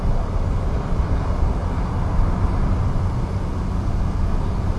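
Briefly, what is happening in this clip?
Bald eagle giving repeated high, chittering calls.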